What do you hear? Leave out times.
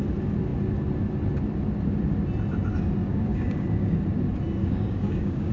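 Cabin noise of an Airbus A321 rolling on the ground after landing: a steady low rumble of the engines and wheels with a faint engine whine.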